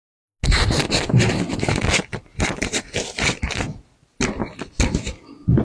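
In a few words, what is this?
handling noise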